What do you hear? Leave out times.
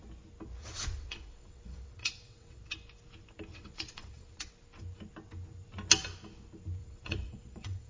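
Metal clicks, clinks and knocks as the cast-iron linkage and pins of a restored Dempster windmill pump head are fitted together by hand, irregular throughout.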